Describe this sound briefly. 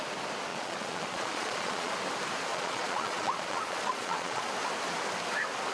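Rushing water of a rocky stream tumbling over small cascades, a steady rush.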